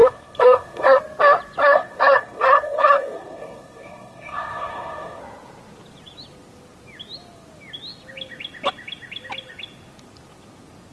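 Turkey yelping: a run of eight loud, evenly spaced yelps, about two a second, followed by a short, quieter raspy stretch. Small songbirds chirp faintly near the end.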